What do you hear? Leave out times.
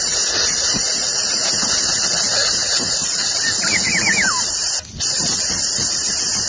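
Greater coucal nestlings begging with a loud, continuous hissing squeal, broken only by a few brief pauses.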